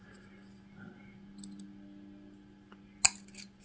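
Hobby knife blade clicking against a thin photo-etched metal fret while a seatbelt part is cut free: a few faint ticks, then one sharp click a little over three seconds in and two smaller ones, over a faint steady hum.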